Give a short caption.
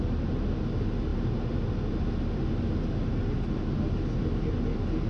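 Steady rushing noise inside an airliner's flight deck on approach, from airflow and engines, even and low-pitched throughout, with a few faint ticks.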